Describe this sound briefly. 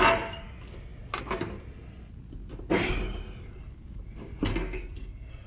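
Galvanized sheet-metal drain pan being handled and shifted on a concrete floor: a string of irregular clanks and scrapes, some with a brief metallic ring.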